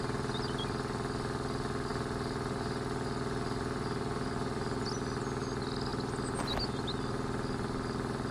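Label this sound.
motor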